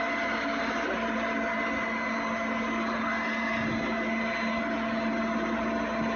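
Robomann 361 robot vacuum running on its medium suction setting (1800 Pa): a steady whir of the suction fan with a constant low hum and a thin high whine.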